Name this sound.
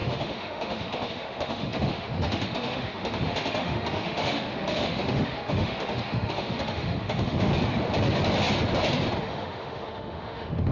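train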